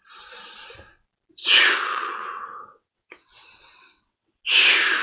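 A man breathing deeply in time with an arm exercise. Two long, forceful exhales, about one and a half and four and a half seconds in, each fade out over a second or so, with quieter inhales between them.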